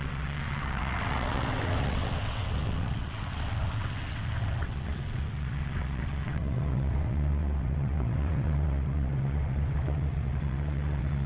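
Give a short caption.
A 4x4's engine running steadily while driving.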